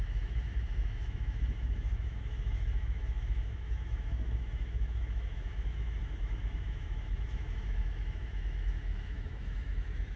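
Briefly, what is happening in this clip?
Steady low rumble of the high-speed ferry Santorini Palace's engines, heard from its open deck while it manoeuvres into harbour, mixed with wind buffeting the microphone.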